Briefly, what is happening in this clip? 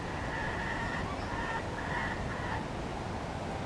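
Wild rooster (red junglefowl) crowing.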